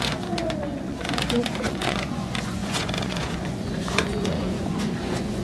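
Folding pull wagon rolling over a hard floor, with scattered light clicks and rattles over a steady low hum.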